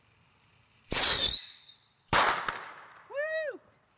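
A lit firework going off: a loud hissing burst with a high whistle about a second in, then a sharp bang about a second later. A short shout follows near the end.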